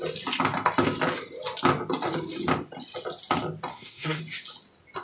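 A hand mixing a wet batter of grated bottle gourd and gram flour in a steel bowl: soft, irregular squelching strokes and scrapes against the metal.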